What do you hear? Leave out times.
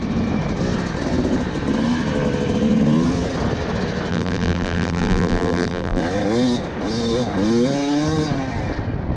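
Yamaha YZ dirt bike engine heard on board from the rider's helmet, revving up and falling back again and again as the throttle is opened and closed while riding.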